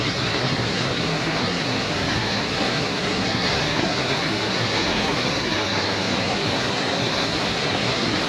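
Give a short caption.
Rushing white water of a shallow rocky stream cascading over stone steps: a steady, unbroken roar of water.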